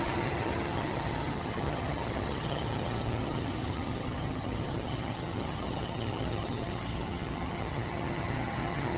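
Limited-express train moving past alongside a station platform: a steady running noise of wheels on rails and running gear, even throughout.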